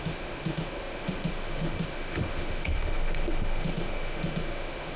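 Computer mouse and keyboard clicking faintly: a dozen or so scattered, irregular clicks as the operator holds Alt and clicks to select faces.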